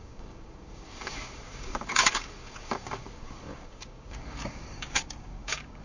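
Plastic blister pack of pills picked up from a cup holder and handled: a cluster of crinkly clicks about one and a half seconds in, then a few single sharp clicks.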